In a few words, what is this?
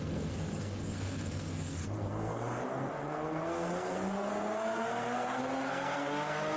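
car engine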